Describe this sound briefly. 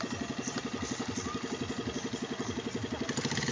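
Small single-cylinder ketinting longtail boat engine of the 6.5 hp class running slowly with an even putt-putt.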